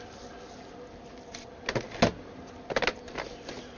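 Hands rubbing dry spice rub into raw pork ribs on a metal sheet pan, with a few sharp knocks about two and three seconds in, over a steady low hum.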